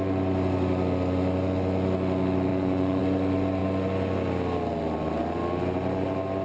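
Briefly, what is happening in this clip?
Paramotor engine and propeller running in flight.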